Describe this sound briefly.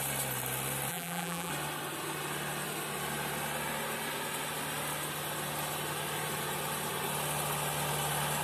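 Mahindra 575 DI tractor's four-cylinder diesel engine running steadily under load as it pulls a heavily laden sand trolley through soft sand.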